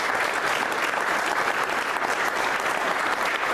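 Applause from a small group of people clapping their hands, steady and sustained.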